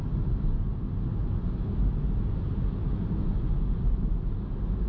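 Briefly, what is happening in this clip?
Steady low rumble of road and tyre noise from a 2021 MINI Cooper S E ALL4 Countryman plug-in hybrid driving at an even pace.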